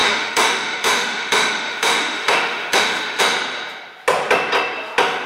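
Steady hammering: about a dozen hard hammer blows at roughly two a second, each one ringing briefly before the next.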